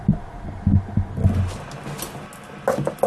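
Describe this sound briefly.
Plastic and metal hose fittings clicking and tapping as they are handled and fitted onto a washing machine's water tap.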